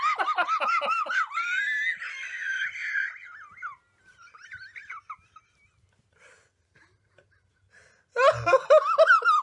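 A person laughing hard in a high-pitched voice: a long run of quick ha-ha pulses that trails off about four seconds in, then a second burst of laughter near the end.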